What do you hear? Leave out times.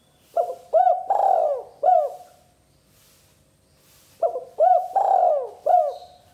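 Spotted dove cooing.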